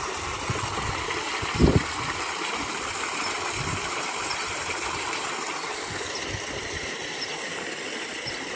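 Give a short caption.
Water pouring from spouts in a stone wall and splashing steadily into a swimming pool. Occasional short low thumps.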